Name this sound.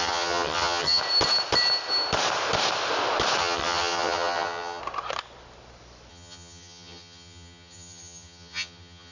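pistol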